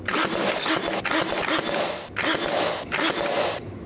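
Wood glue squeeze bottle sputtering as it is squeezed, air and glue spitting from the nozzle in crackly, clicking bursts. There are three bursts: a long one of about two seconds, then two short ones.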